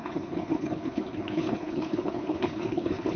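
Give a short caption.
Small electric kettle heating water close to the boil. A steady low bubbling rumble has taken over from the bright hiss, with single bubbles popping distinctly enough to almost count.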